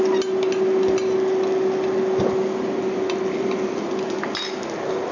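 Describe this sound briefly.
A metal fork tapping and scraping inside a stainless steel ring mould as it presses chopped spinach down onto a ceramic plate, in scattered light clicks with a couple of sharper metal clinks, over a steady hum.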